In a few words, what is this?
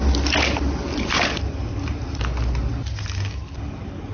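sizzling oil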